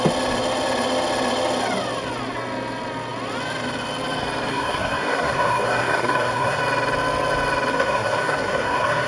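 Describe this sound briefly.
Small electric motor turning a model sternwheeler's paddlewheel through a toothed belt drive, its speed set by an ESC and radio.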